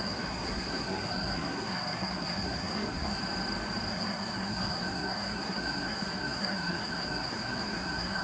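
Steady hum and hiss of an Ohmi Railway electric train standing at the platform with its onboard equipment running, with two thin, steady high-pitched whines over it.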